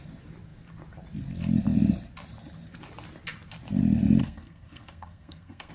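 Nano American bully dogs, a mother with her nursing puppies: two low, rumbling grunts about two and a half seconds apart, with faint clicks between them.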